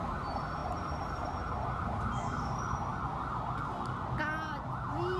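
Fast warbling emergency-vehicle siren, its pitch rising and falling several times a second, with a brief pitched call cutting in a little past four seconds in.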